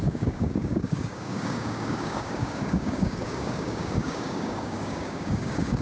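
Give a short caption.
Strong wind blowing on the microphone: a rough, irregular rumble of gusts over a steady hiss.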